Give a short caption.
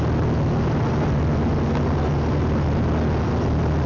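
Boat engine running steadily at speed, loud and close.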